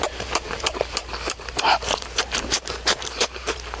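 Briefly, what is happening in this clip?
Close-up sounds of shrimp being eaten by hand.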